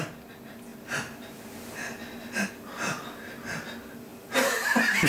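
A man breathing audibly in short nasal puffs, about one a second, then a louder, longer rush of breath near the end.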